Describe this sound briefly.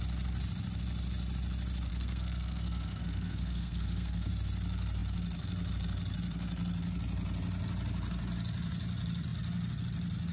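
Ducati Streetfighter V4 SP's 1103 cc V4 engine idling steadily just after start-up, its exhaust note mixed with the rattle of its aftermarket STM dry clutch.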